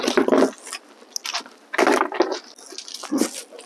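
Hand-held plastic spray bottle misting water onto the leaves of a potted plant: several short spritzes with pauses between them.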